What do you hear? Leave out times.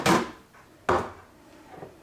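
A lemon rubbed up and down a stainless steel box grater, zesting the rind.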